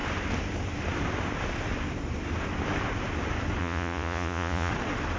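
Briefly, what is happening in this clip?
Off-road engine running hard at speed, almost buried under heavy wind rush on the microphone.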